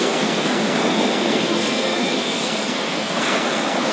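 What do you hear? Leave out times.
ATS ELGI automatic car wash running, its tall rotating brushes spinning with a steady, noisy machine din.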